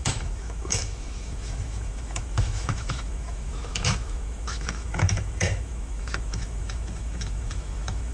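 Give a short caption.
Hand tools and small metal parts clicking and knocking against the Honda GX35 kayak motor and the wooden workbench as it is unscrewed and taken apart: irregular light taps with a few sharper knocks, over a low steady hum.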